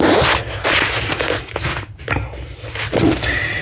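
Handling noise from a phone held in the hand: a few brief rustles and scuffs as it is moved, the first and loudest right at the start and another just after three seconds.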